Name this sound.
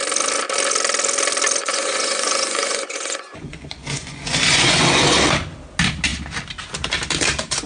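hacksaw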